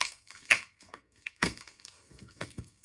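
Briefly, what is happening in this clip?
Cardboard box being torn open by hand.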